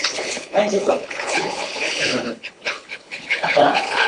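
Low murmured voices in the room, with a small dog panting.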